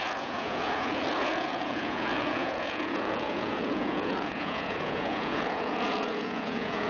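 A military jet's engines making a loud, steady jet noise as the aircraft flies overhead in its display.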